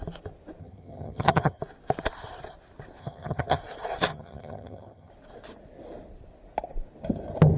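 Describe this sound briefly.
Irregular clinks, knocks and scrapes of hand tools and small metal parts being handled against a cast shifter cover on a workbench.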